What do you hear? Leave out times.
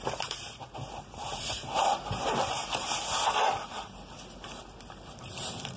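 Protective release paper being peeled up from the extremely sticky glue of a diamond painting canvas, with the canvas sheet crinkling as it is bent back: irregular crackles, scrapes and tearing rustles.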